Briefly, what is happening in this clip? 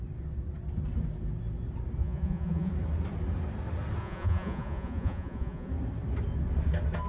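Nagasaki streetcar running along its track, heard from inside the tram.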